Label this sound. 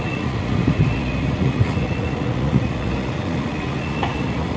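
excavator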